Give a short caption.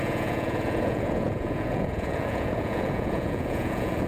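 Royal Enfield Classic motorcycle's single-cylinder engine running as the bike pulls away and rides on, accelerating up the road.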